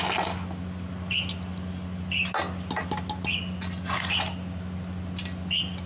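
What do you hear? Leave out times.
Metal garden trowel scraping and scooping sandy potting mix out of a metal basin and tipping it into a clay pot.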